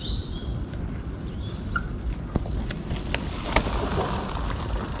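Mountain bike rolling down a dirt trail: a rush of tyres on dirt swells around the middle as the bike nears, with a few sharp clanks and rattles from the bike over the bumps.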